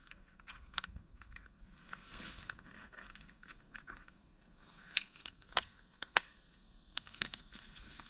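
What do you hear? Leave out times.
Small sharp plastic clicks and snaps from a Tasco trail camera being handled and set on a tree: buttons pressed and the case worked shut.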